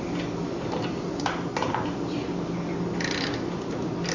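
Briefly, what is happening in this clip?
Light metal clicks and clinks at uneven intervals as a lawn mower's carburetor float bowl and jet are fitted back and threaded tight.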